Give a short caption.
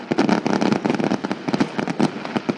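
Fireworks display.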